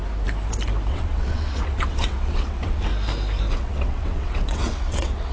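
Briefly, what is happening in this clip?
Close-miked chewing and biting of noodles and chicken satay, with many scattered sharp clicks as spoons and forks scrape and tap against the serving dish. A steady low hum runs underneath.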